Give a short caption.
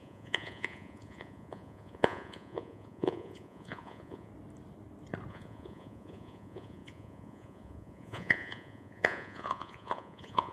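Slate pencils being bitten and chewed.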